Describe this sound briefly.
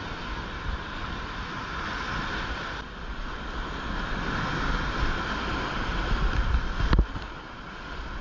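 Whitewater rapids at about 1000 cfs rushing around a kayak, heard close up through an action camera, with splashes and water and wind buffeting the microphone.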